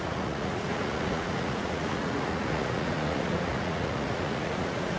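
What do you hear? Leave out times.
Ocean surf washing over and around coastal rocks: a steady rushing noise with no separate wave crashes standing out.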